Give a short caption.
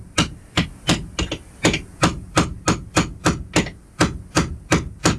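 Hammer blows on new floor material: a few light taps.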